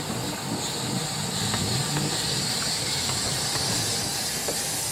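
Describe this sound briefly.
Narrow-gauge steam locomotive passing close by with its coaches: a steady hiss of steam that swells as the engine goes past, over the low rumble of the train, with occasional clicks from the wheels on the rails.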